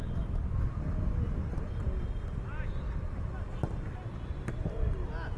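Footballs being struck in a shooting drill: a few sharp thuds, the clearest two about three and a half and four and a half seconds in, over players' distant calls and a steady low rumble.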